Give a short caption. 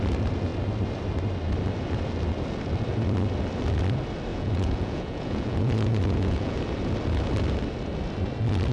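Drone's motors and propellers whirring, heard through its onboard camera's microphone, with wind buffeting the microphone in a heavy, gusty rumble.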